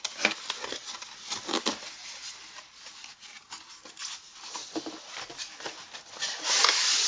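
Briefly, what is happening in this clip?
Hands unboxing packaging: a cardboard box tapped, turned and its flaps opened, a paper manual rustling, and a styrofoam packing block being worked out of the box, with many taps, scrapes and crinkles.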